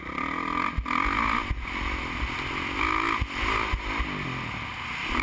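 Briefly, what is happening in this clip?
Motocross bike engine heard from a camera on the bike, revving hard with its pitch climbing and falling as the throttle is worked.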